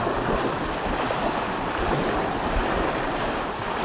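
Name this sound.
sea waves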